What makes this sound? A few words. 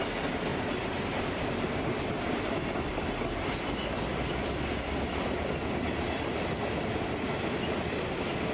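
freight train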